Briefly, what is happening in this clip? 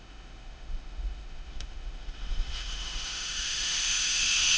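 Zip-line trolley pulleys running along a steel cable: a rushing hiss with a whine that rises in pitch as the rider picks up speed and falls as he slows.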